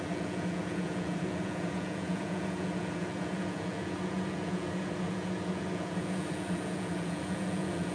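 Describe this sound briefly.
Steady humming whir of a kitchen appliance's fan motor.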